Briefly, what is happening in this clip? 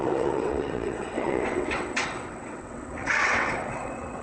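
Steel coil edge protector machine running, bending steel strip into a ring.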